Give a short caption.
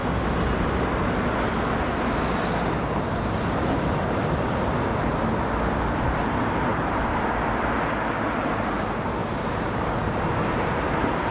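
City street traffic: cars passing on the road, with a continuous wash of engine and tyre noise.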